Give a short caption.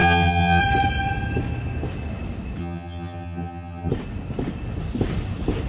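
Class 20 diesel locomotive's English Electric eight-cylinder engine working hard under power as it hauls a train past, a steady high whistle over the rumble.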